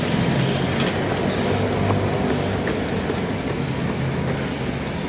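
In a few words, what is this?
traffic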